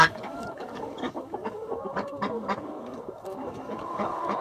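Chickens clucking softly at close range, with one louder call right at the start. A rough, noisy sound grows louder over the last second or so.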